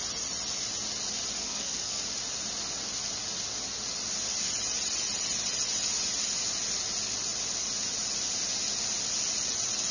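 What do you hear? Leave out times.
Marinated beef and chicken skewers sizzling on an electric tabletop grill, a steady hiss with a couple of light clicks from metal tongs.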